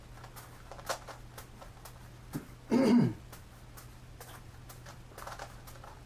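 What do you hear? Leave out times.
A steady stream of light clicks and taps from a gigaminx puzzle being turned and a juggling ball dropping into the hand, with a few sharper taps.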